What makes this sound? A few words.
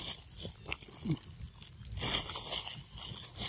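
crunching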